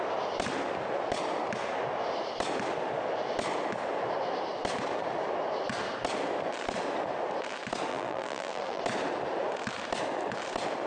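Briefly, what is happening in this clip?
AFW 'Chaotic' 63-shot 500-gram consumer repeater cake firing.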